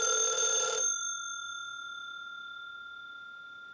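The bell ringer of an RTT-56A Belgian rotary desk telephone ringing on a test ring cycle. The ring stops about a second in, and the bell tone then fades slowly during the silent part of the cycle.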